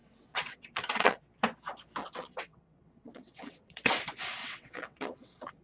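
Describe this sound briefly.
Stiff pattern card being handled on a tabletop: sheets of card stock scraping and rustling as they are slid, lifted and laid down.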